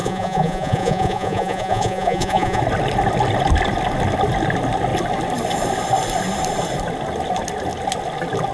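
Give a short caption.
Underwater sound picked up through a camera housing: a steady muffled rush of water.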